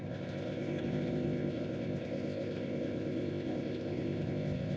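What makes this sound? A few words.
car engine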